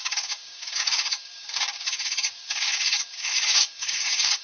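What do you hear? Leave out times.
Turning tool taking light cuts on a stair spindle spinning on a wood lathe.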